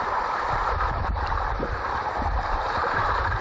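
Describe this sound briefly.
Pool water heard from under the surface through a waterproof camera: a muffled, steady low rumble and churning from swimmers kicking nearby.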